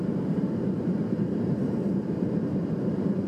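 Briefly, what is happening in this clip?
Inside the cabin of a Boeing 737-700 on landing approach with flaps extended: steady, even, low-pitched noise from its CFM56-7B turbofan engines and the airflow over the wing.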